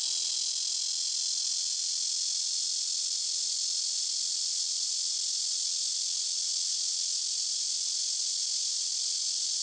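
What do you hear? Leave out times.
Black cicada (Cryptotympana atrata) singing.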